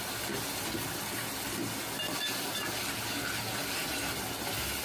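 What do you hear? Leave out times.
A metal spoon stirring and scraping a thick spice and tamarind-kokum masala in an aluminium pot, over a steady sizzle of the masala frying in oil. This is the stage where the masala is fried until it is fragrant.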